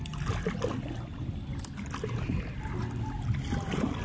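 Water trickling and lapping along the hull of a small outrigger canoe on calm water, with a sharp click about two seconds in.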